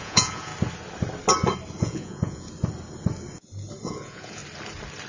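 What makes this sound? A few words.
boiling jam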